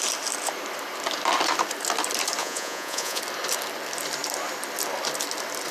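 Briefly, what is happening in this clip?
A plastic DVD case in its shrink wrap being handled.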